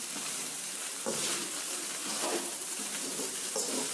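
Egg fried rice sizzling in a metal kadai on high heat while a slotted metal spatula stirs and tosses it. A steady hiss runs throughout, with a scrape of the spatula against the pan roughly every second.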